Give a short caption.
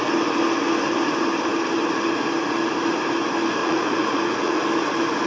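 Tracked combine harvester running steadily while harvesting rice: its engine and threshing machinery make a continuous mechanical noise with one strong, steady hum.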